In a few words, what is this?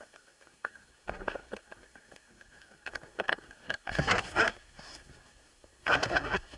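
kayak paddle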